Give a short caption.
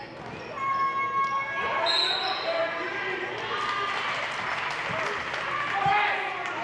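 Basketball bouncing on a hardwood gym floor during a youth game, with spectators' and players' voices echoing in the gym throughout.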